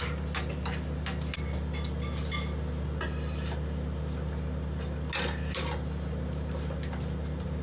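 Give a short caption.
Scattered light clicks and knocks of a wooden rolling pin rolling out flatbread dough on a plastic board, over a steady low hum.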